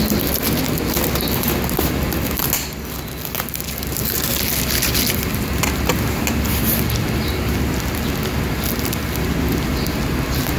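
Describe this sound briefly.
Plastic mailer and bubble wrap crinkling as they are handled and cut open with small scissors, with scattered sharp clicks and snips.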